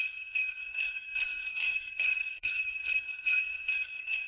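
Sleigh bells shaken in a steady rhythm, about two and a half shakes a second, fading near the end.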